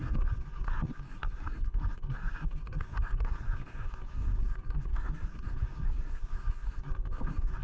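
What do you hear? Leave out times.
Loud wind buffeting the microphone while riding fast down a gravel track, with tyres crunching and rattling over loose stones throughout.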